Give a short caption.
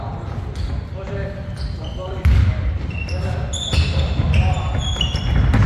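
Basketball thudding on a wooden gym floor as it is bounced, with players' voices echoing around a large sports hall.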